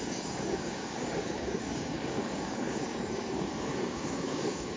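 Electric metro-type train passing close by: a steady rumble of wheels and running gear on the rails.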